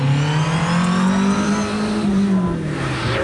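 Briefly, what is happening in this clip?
Lada VFTS rally car's four-cylinder engine at high revs on a special stage.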